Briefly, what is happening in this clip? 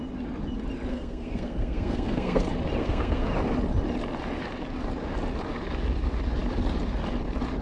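Mountain bike rolling over a trail, its tyres crunching and the bike rattling over loose stones and gravel, with a steady low rumble.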